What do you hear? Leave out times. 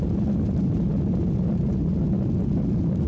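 Boeing 737-900's CFM56-7B turbofan engines spooling up to takeoff thrust, heard from inside the cabin.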